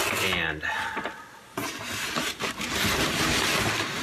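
Brown kraft packing paper rustling and crinkling as it is pulled back inside a cardboard box, loudest from a little under two seconds in. A short burst of voice comes in the first second.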